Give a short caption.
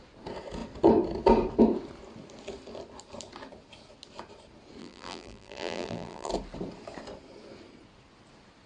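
Hand-forged swan neck gouge cutting a round hollow in a wooden board: dry scraping cuts in bursts as shavings curl up.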